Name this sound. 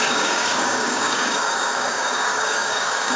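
water tap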